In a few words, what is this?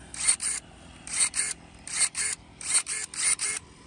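pruning shears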